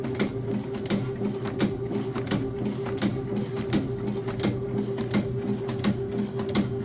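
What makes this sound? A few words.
numbering machine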